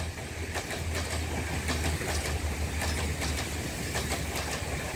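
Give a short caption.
Sri Lanka Railways Class S13 diesel multiple unit running past close by: a steady diesel engine drone and wheels clattering over the rail joints.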